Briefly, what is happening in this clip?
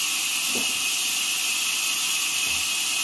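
Sawmill machinery running with a steady high hiss.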